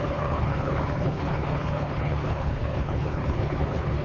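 Steady road and engine drone heard inside a vehicle cruising at highway speed, with a low rumble and a faint steady tone above it.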